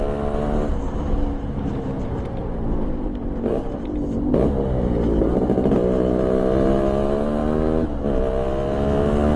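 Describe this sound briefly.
Yamaha RXZ's single-cylinder two-stroke engine being ridden, its pitch climbing and dropping back several times as the throttle is opened and closed through the gears, with wind rumble on the microphone.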